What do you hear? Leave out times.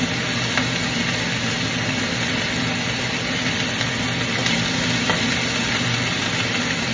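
Fiddleheads frying in a wok with a steady sizzle, stirred with a wooden spatula, with a few sharp knocks of the spatula against the pan.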